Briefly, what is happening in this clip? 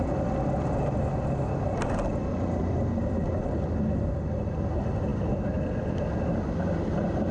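Motorcycle engine running steadily while riding a dirt track, heard from the bike's own mounted camera together with wind and tyre noise.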